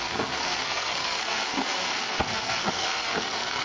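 Fireworks display: a dense, continuous crackle from glittering crackle effects, broken by sharp bangs and deep launch thumps, about two a second.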